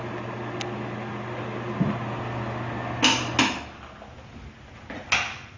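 A steady low hum stops suddenly about three and a half seconds in. Two short knocks come just as it stops, and another knock follows near the end.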